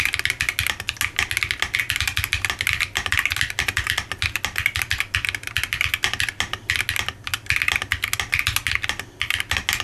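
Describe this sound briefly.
Typing on an LW-67 65% mechanical keyboard built with a carbon-fibre plate, Kang White linear switches and PBT keycaps, and no case foam. A few scattered keystrokes come first.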